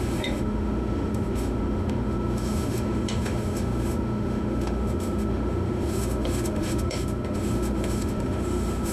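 A spoon clinking against a glass mixing bowl as sticky dumpling dough is scooped and dropped off it, three sharp clinks a few seconds apart and a couple of lighter ones near the end. A steady electrical hum runs underneath.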